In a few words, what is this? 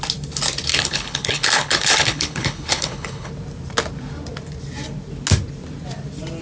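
foil wrapper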